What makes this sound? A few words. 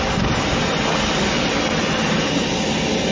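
spray can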